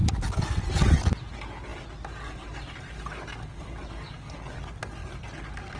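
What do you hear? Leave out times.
Wind buffeting the microphone, with a few scrapes of a ladle stirring thick tomato sauce in a metal pot over a wood fire.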